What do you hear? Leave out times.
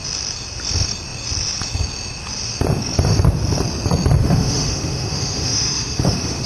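Night insects chirring in a steady, pulsing high chorus.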